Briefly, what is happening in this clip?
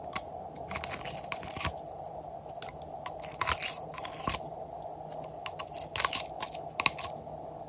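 Glitter slime being pulled out of a plastic compartment tray and dropped into a glass dish.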